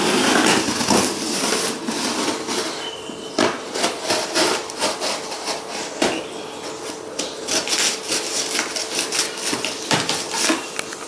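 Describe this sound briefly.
A blade slitting the packing tape along the seam of a cardboard box.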